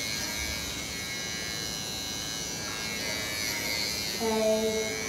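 Cordless electric hair trimmer running with a steady high-pitched buzz as it shaves the fur around a baby monkey's ear and face. A short voiced hum comes about four and a half seconds in.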